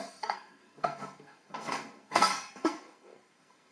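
Stainless steel pressure cooker lid being twisted free and lifted off. Metal clanks and scrapes against the pot's rim in about half a dozen short clatters over the first three seconds.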